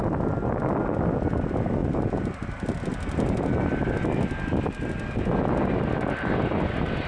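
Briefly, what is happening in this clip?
Boeing 777-200 airliner's jet engines on final approach, getting louder as it comes in and passes overhead.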